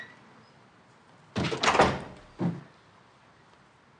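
An interior room door being closed: a faint short squeak at the start, then a loud rush of noise about one and a half seconds in, followed by a short dull thud.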